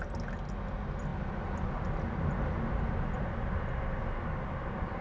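Steady low rumble and hiss of background noise, with a few faint ticks in the first two seconds.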